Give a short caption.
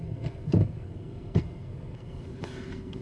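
Jaguar XJ8's 4.2-litre V8 idling just after a cold start, with a steady whining hum: the weird sound it always makes when cold. A few short clicks and knocks sound over it.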